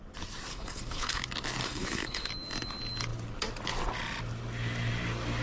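A BMW F800GS motorcycle being switched on: a short high beep, a sharp click, then a steady low hum that builds toward the end, over rustling handling noise.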